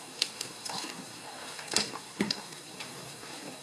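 A few faint, sharp clicks and ticks from the dogs moving on a tile floor, with long quiet gaps between them.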